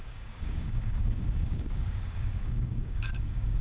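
Wind buffeting the microphone: a heavy, unsteady low rumble that rises about half a second in. A brief sharp sound comes about three seconds in.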